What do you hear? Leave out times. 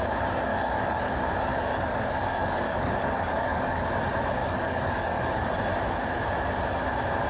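Steady running noise of a passenger train in motion, wheels rolling on the rails, heard from the back of the last carriage.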